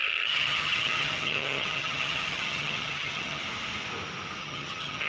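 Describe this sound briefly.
Steady background noise of a busy construction site.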